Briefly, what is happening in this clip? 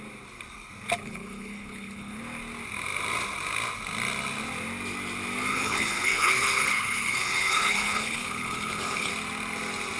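Quad (ATV) engine heard from on board as it is ridden over a dirt trail, its pitch repeatedly rising and falling back as the throttle opens and closes.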